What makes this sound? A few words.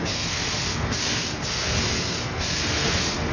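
spray gun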